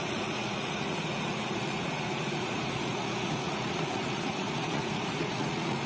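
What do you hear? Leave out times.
Sonalika DI 60 tractor's diesel engine running hard and steadily as the tractor, bogged in deep mud, tries to pull itself out, its pitch shifting slightly now and then.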